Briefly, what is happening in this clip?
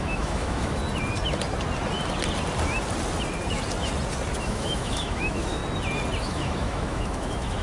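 Open-air ambience.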